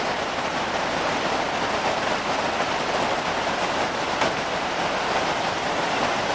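Steady rush of whitewater river rapids, an even, unbroken roar of water. A single faint click sounds a little over halfway through.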